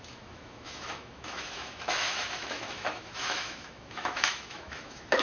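Thin plastic food bag crinkling in several short rustles, about a second apart, as a teaspoon of dried onion flakes is tipped and shaken into it, after a short click at the start.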